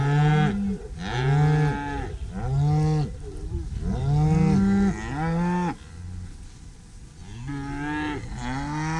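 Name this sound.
cattle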